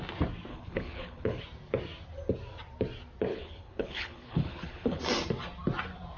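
Light taps and knocks, about two a second, with a short rubbing scrape partway through, from a vinyl-covered dash pad being handled and worked on a bench.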